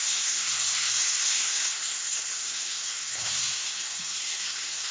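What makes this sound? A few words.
frying oil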